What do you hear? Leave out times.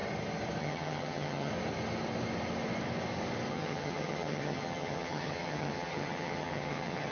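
Heavy truck's diesel engine running steadily, heard from inside the cab, with a constant drone and road rumble as the loaded truck descends a steep mountain grade.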